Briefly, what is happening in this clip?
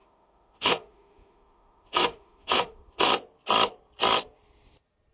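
Cordless DeWalt drill driving long screws down into wooden timbers.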